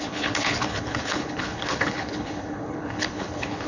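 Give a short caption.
Sheets of paper being folded and creased by hand.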